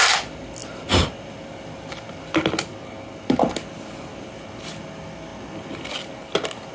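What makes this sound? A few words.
electric drill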